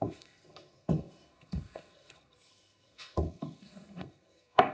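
Wooden rolling pin knocking and rolling on a wooden pastry board as thin dough is rolled out: a handful of short, dull knocks with gaps between, the loudest near the end.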